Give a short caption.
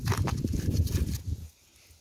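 A gloved hand pressing and patting loose garden soil: rough crunching with a few dull knocks.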